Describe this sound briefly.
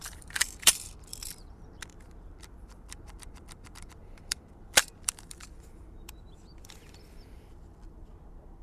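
Airsoft Beretta M92FS pistol being worked by hand, giving sharp mechanical clicks and snaps.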